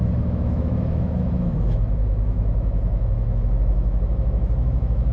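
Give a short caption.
Scania P410 truck's diesel engine running, heard from inside the cab.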